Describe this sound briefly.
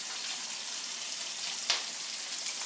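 Cornmeal-coated catfish fillets frying in oil in a skillet.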